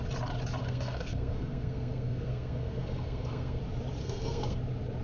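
Camper van's roof ventilation fan running with a steady low hum, with a few light clicks and scrapes of a spoon stirring in a steel mug near the start and just before the end.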